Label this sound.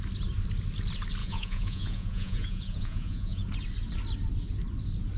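water splashing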